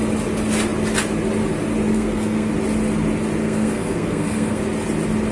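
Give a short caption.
Steady low machine hum with a constant noise haze underneath, unchanging throughout.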